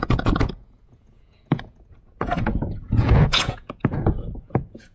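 Scattered knocks and clicks with a brief rustle, like someone handling things at a desk: a quick run of short taps fades under a second in, then a lone click, a rustling noise, and a few more clicks.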